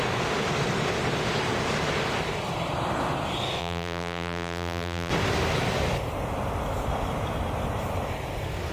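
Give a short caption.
New York City subway trains running through underground stations: a steady rush of wheel and rail noise with a slow phasing sweep as a train passes.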